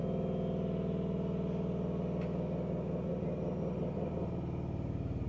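A steady, low engine-like drone with a fast, even pulse.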